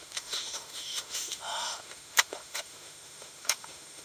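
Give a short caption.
Close-up eating sounds of a man chewing saucy fried chicken wings: a busy run of wet lip smacks and chewing clicks, with bursts of crunchy chewing.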